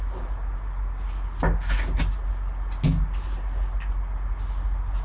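Trading cards handled and set down on a tabletop: a few light taps and rustles, with the two sharpest taps at about one and a half seconds in and about three seconds in.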